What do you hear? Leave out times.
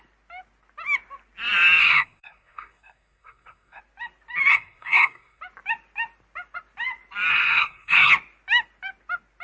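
A flock of domestic fowl calling: a busy run of short calls.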